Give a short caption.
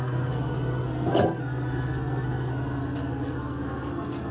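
Steady low drone inside a semi truck's cab.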